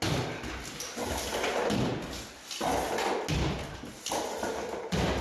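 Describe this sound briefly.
Irregular knocks, clatters and scraping from drywall taping work: a taping banjo being run and pressed against ceiling seams.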